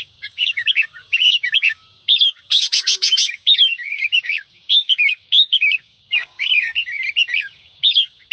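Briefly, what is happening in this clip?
Red-whiskered bulbuls giving rapid scolding 'ché' chatter calls in quick runs of short, sharp notes, with a few harsh, noisy bursts among them.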